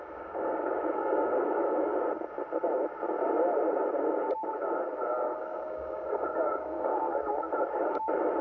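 Shortwave receiver audio on the 11-metre CB band: a steady hiss of static held to a narrow voice band, with faint wavering tones in it. There is a sharp click three times, at the start, about four and a half seconds in and near the end, as the receiver is switched between the repeater's input and output frequencies.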